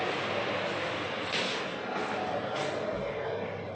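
Indistinct voices over room noise, with a short sharp click about one and a half seconds in and a fainter one near three seconds.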